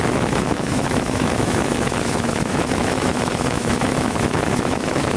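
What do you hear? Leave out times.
3DR Solo quadcopter's motors and propellers heard from the camera mounted on it: a steady hum held at one pitch over a rushing noise, with wind buffeting the microphone.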